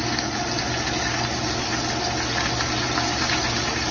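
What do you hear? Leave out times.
Chorizo frying in a pan.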